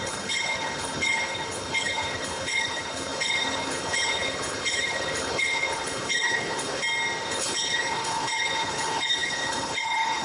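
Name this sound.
locomotive bell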